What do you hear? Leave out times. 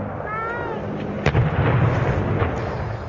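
Aerial fireworks going off: repeated bangs and crackling shell bursts.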